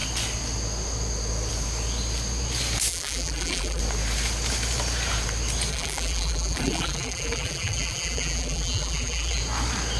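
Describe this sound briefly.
Insects calling in woodland: a steady high-pitched drone throughout, with another insect's buzz switching on and off in short blocks for stretches. A few sharp crackles stand out.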